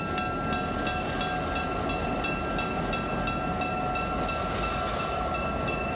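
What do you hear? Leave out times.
EMD GP7 diesel-electric locomotive with its two-stroke V16 engine running as it rolls slowly past close by, a loud steady drone with a faint whine over it.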